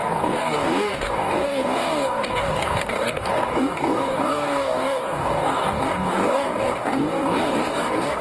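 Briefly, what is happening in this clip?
Honda 250 four-stroke single-cylinder motocross engine at race pace, heard from the bike itself, its pitch climbing and dropping back over and over as the rider works the throttle and shifts through the gears.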